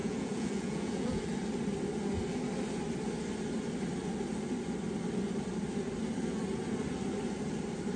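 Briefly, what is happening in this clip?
Honeybees buzzing: a steady hum from many bees.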